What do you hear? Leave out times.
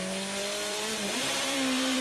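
Peugeot 207 S2000 rally car's naturally aspirated 2.0-litre straight-four driven hard on several passes.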